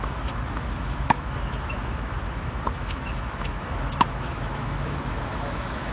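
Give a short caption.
Tennis ball hit with a racket during a baseline rally on a hard court.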